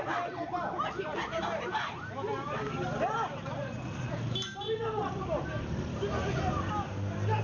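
Crowd of protesters shouting over one another at riot police, with a motorcycle engine running low in the background, louder near the end.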